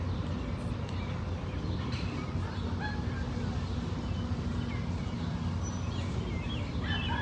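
Outdoor park ambience: a steady low hum under scattered short bird calls, with the calls coming thicker near the end.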